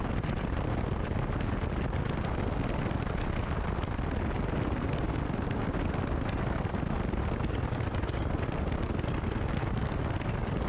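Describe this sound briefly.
Wind rushing over the microphone of a moving motorcycle, with engine and road noise underneath in a steady roar.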